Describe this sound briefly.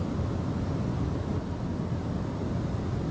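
Steady loud rushing of river water.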